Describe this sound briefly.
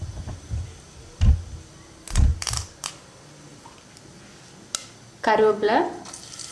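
Curry leaves dropped into hot sesame oil with fennel seeds and dried red chillies.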